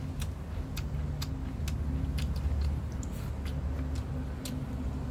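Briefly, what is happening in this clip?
Close-up eating sounds.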